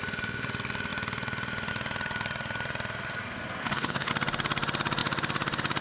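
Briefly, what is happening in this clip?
Single-cylinder diesel engines of two-wheel walking tractors running under load as they haul loaded trailers through mud.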